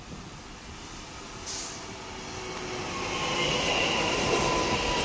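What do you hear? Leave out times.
Single-deck Transilien electric multiple unit running past along the platform.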